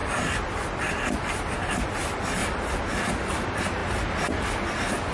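Bushcraft knife carving a feather stick: the blade shaves fine curls off a wooden stick in short scraping strokes, about five of them, roughly one a second.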